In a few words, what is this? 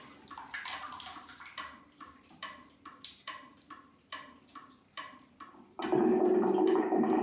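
waving cat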